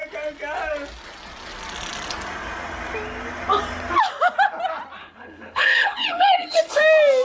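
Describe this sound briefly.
People laughing hard and shrieking.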